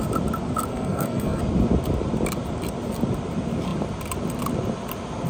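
Small scissors snipping and crunching through a sea urchin's shell around its mouth: a scattered series of faint clicks. Under them runs a steady low wind rumble.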